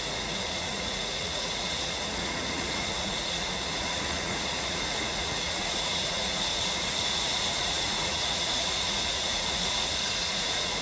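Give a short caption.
Steady loud rush of wind and road noise from a motorcycle riding at highway speed.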